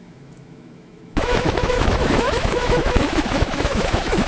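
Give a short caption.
A 50 W JPT fiber laser marker ablating a fired clay shard over repeated fast passes.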